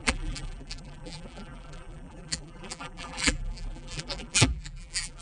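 Scattered metal clicks and knocks as a Cobb short throw shifter assembly is handled and set back into the shifter housing. The loudest knock comes about three-quarters of the way in.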